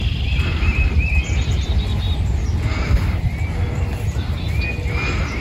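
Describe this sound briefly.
Outdoor ambience: a low wind rumble on the microphone.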